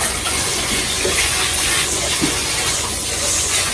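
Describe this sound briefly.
Kitchen tap running steadily into the sink.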